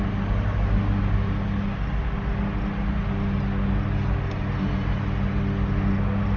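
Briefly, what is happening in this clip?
Steady hum of a stationary car with its engine and ventilation running, heard inside the cabin, with a few steady low tones.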